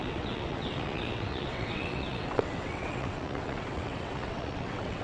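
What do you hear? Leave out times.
Outdoor ambience.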